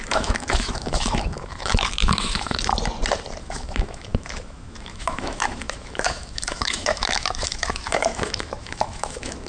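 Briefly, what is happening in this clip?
Labrador retriever chewing and crunching raw duck close to the microphone: a steady run of wet bites and crunches with brief pauses.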